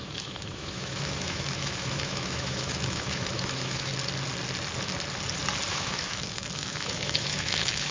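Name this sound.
frying steak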